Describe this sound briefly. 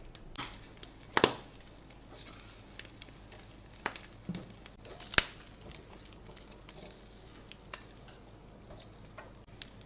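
Sauced pig's trotters sizzling softly on a grill grate, with a few sharp clacks of metal tongs against the grate and meat.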